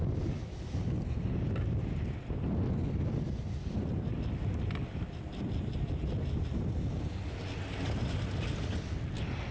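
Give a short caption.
Wind buffeting the microphone on an open chairlift, a loud low rumble that swells and dips in gusts.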